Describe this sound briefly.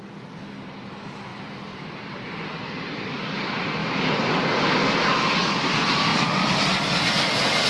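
Airbus A380's four Rolls-Royce Trent 900 turbofan engines at approach power as the airliner comes in low to land.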